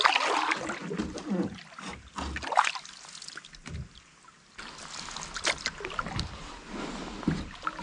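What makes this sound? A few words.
canoe paddle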